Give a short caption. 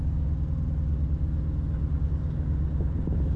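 A heavy diesel engine idles steadily.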